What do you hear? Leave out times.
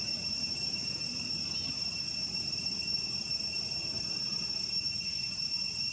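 A steady, unbroken high-pitched insect drone holding one pitch throughout, over a low background rumble.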